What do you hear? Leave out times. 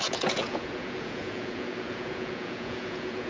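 Rapid runs of clicks from a ratchet backing out small wheel-liner fasteners, with single sharp clicks as screws and plastic nuts drop into a plastic cup. A faint steady hum runs underneath.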